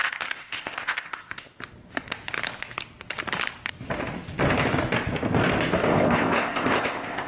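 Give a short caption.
Rustling and crinkling of packaging being handled, with many scattered clicks and light knocks throughout.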